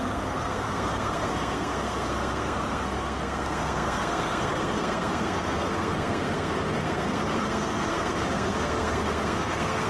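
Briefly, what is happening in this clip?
A GWR 'Castle' High Speed Train set pulls out, led by Class 43 diesel power car 43092: the engine is running under power over a steady hum of train and rail noise.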